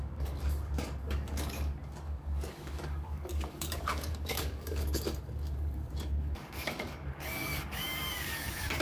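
Metal hand tools clinking and rattling as someone rummages through an open tool case, with repeated small knocks, and a squeaky scrape near the end.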